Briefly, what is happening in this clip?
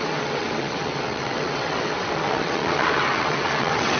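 Slaughter-line machinery running steadily, with the overhead shackle conveyor and gas flame burners going.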